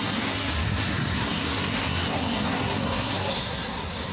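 A motor vehicle's engine running steadily as a low hum, then fading away about three seconds in.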